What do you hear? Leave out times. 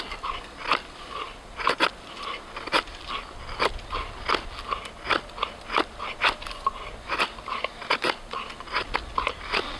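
Fixed-blade knife slicing shavings off a wooden billet, reducing the wood down to a stop cut.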